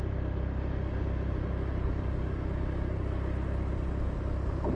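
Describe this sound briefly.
Steady rumble of a road vehicle's engine and wind on the microphone while travelling at an even cruising speed.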